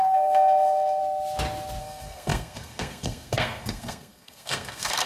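Two-tone ding-dong doorbell chime, a higher note then a lower one, fading out over about two seconds. It is followed by a series of short steps and clicks, ending with the door handle being worked as the front door is opened.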